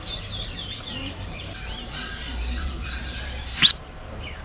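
Aviary birds chirping in quick repeated high notes, then one loud, sharp rising call a little under four seconds in.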